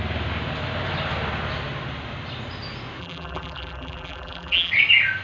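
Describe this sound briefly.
Small birds chirping.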